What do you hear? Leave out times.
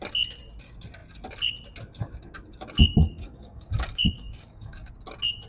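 Self-serve car wash pay station being fed coins.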